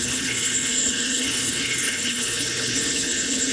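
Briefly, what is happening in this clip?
Grinding wheel and a drill running together, spinning a tungsten electrode against the wheel to grind it to a sharp point: a steady motor whine with grinding hiss.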